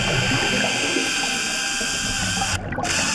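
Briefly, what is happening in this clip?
Hydraulic chainsaw running underwater as it cuts into a wooden piling, heard through the water as a loud, steady mechanical whir with a few momentary gaps.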